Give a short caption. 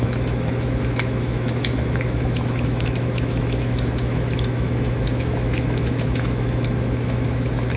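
Cat eating wet food from a ceramic dish: small, irregular licking and chewing clicks over a steady low hum.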